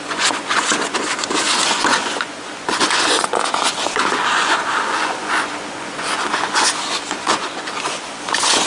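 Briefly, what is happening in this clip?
Paper leaflets and the cardboard box and inserts of a graphics-card package being handled: irregular rustling, sliding and scraping with frequent sharp taps and clicks.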